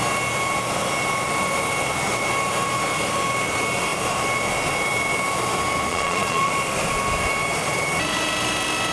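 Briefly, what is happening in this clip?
Handheld concrete grinder (a WerkMaster Scarab head driven by a Makita angle grinder) running steadily as it polishes a concrete floor with resin diamond pads: a motor whine over a grinding hiss.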